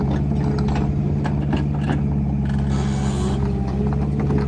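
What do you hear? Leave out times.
Kubota mini excavator's diesel engine running steadily under working load while it clears forest, with frequent sharp knocks and cracks scattered throughout.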